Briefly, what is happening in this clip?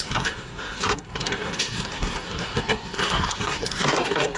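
A fiberglass extension ladder being handled on a work truck's metal ladder rack.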